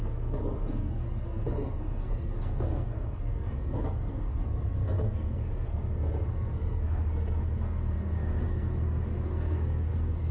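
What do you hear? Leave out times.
Interior sound of a JR 2700 series diesel limited express train under way: a steady low engine drone and rumble.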